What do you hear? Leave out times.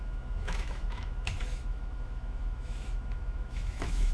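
Scattered light clicks and knocks.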